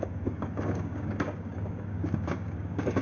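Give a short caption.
Irregular plastic clicks and knocks as the parts of an opened inkjet printer are handled and lifted apart, over a steady low hum.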